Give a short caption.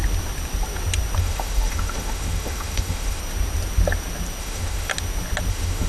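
Underwater sound picked up by a camera held below the surface: a steady low rumble of water moving against the camera, with scattered sharp clicks and crackles.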